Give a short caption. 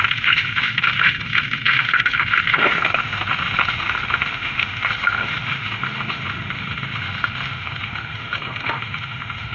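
Hot oil sizzling and crackling in a wok as sliced shallots and chilies fry.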